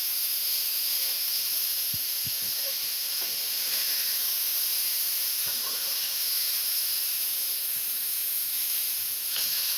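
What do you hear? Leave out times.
Steak frying in a pan.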